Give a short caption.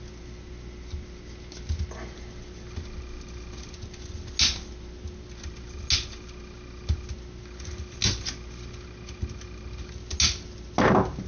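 Wire cutters snipping the thin wire bands off bunches of dry twig broom bristles: a dozen or so scattered sharp clicks at irregular intervals, with rustling of the stiff twigs as they are handled.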